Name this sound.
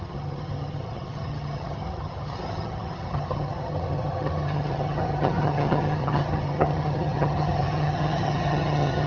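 heavy equipment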